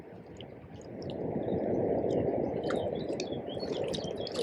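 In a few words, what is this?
water splashing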